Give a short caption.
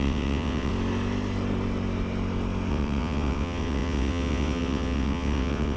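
ATV engine running steadily under way, a constant drone that holds much the same pitch throughout.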